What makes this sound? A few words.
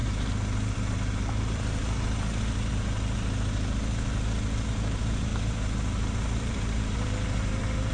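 vehicle engine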